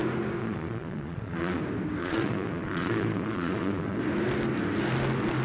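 Monster truck's supercharged V8 engine revving as the truck drives across the arena's dirt floor. From about a second in it comes in repeated throttle bursts.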